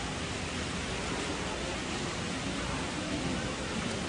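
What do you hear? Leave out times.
Steady rushing background noise with a faint, indistinct murmur of voices.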